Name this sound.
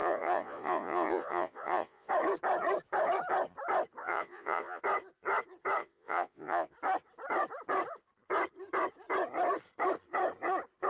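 dog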